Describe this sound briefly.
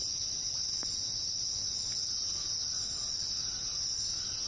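A steady, high-pitched insect chorus.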